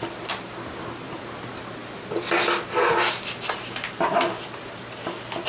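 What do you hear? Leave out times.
A paper scrapbook page being handled on a cutting mat.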